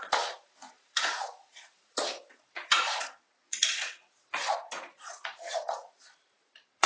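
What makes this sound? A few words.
spatula and pan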